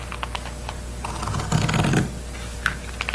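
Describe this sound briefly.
Pinking shears snipping through white fabric strips: a run of short, crisp cuts coming in several groups with brief pauses between.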